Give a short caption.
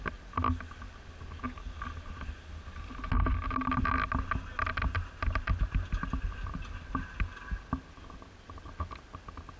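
Knocks, scuffs and rumbling of a GoPro being handled, carried along a pavement and set down on a wooden pallet. Behind them runs a steady faint machine hum with a few fixed tones.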